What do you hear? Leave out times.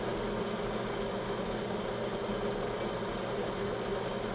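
Small engine lathe running steadily, its motor and drive giving an even hum as it spins a stack of small-block Ford cam bearings while a tool cuts a shallow oil groove into their backs.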